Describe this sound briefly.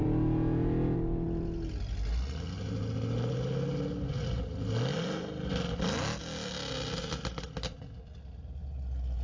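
2013 Chevrolet Camaro ZL1's supercharged 6.2-litre V8 heard through its exhaust in several clips. It accelerates hard with rising pitch, heard from inside the cabin.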